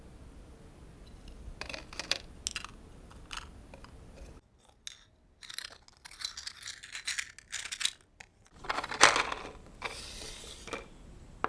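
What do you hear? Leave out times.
Hands squeezing and folding a soft slime, giving fine sticky crackles and pops over a low hum.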